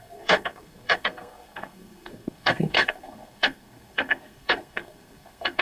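Screwdriver turning the screw that holds a graphics card's metal bracket to the PC case slot panel: a run of irregular sharp metal clicks and ticks.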